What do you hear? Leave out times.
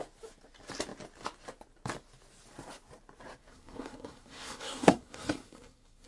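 Crinkling and rustling of foil card-pack wrappers being handled, with scattered clicks and a couple of sharper knocks.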